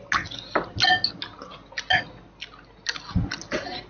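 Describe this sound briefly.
Close-miked eating: wet chewing and mouth smacks, with many irregular sharp clicks and smacks scattered throughout.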